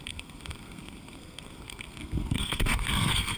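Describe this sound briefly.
Scattered light taps of rain hitting the camera, with a few low thumps.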